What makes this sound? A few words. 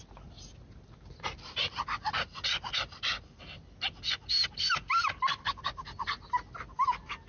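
dog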